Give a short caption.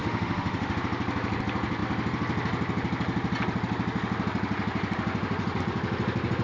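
Wheel Horse garden tractor's small engine running steadily while towing.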